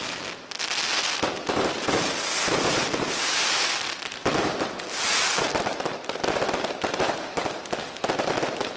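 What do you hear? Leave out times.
Aerial fireworks going off in a dense, unbroken barrage of rapid crackling and bangs.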